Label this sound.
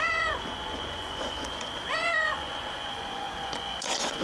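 cat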